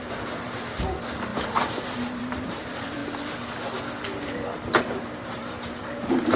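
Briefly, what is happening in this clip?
Metal fork clicking and scraping against a plate and foil-wrapped food, several separate sharp clicks over a low steady hum.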